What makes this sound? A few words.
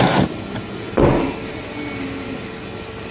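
handling noise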